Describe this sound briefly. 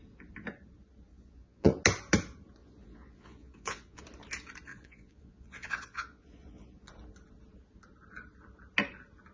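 Eggs being cracked one after another against a glass mixing bowl: sharp taps of shell on glass, with the softer crackle of shells being pulled apart between them.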